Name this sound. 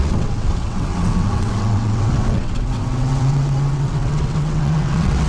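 car engine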